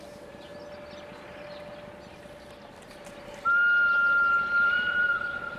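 Warning whistle of an approaching Electroputere LDE 2100 (CFR Class 60) diesel-electric locomotive: one loud, single-pitched blast about three and a half seconds in. It lasts around two seconds and wavers before fading.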